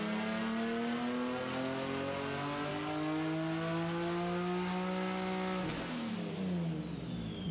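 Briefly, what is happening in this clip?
Single-turbo stock-block VQ37HR V6 of an Infiniti G37 coupe making full-throttle pulls on a hub dyno.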